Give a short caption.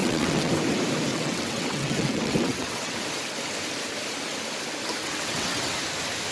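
Heavy summer thunderstorm rain pouring steadily.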